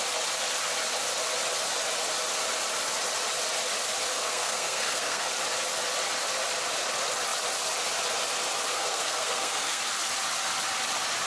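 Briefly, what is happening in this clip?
Hot oil sizzling steadily in a wok as battered seafood deep-fries, over the continuous rush of a gas wok burner. The hiss is loud and even throughout.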